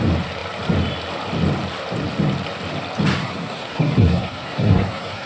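Chicken pieces frying in oil and masala in a metal pot: a steady sizzle with low bubbling pops several times a second, and one sharp pop about halfway through.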